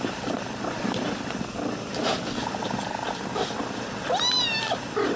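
A kitten gives a single short mew that rises and falls in pitch, about four seconds in, among faint small clicks and rustles.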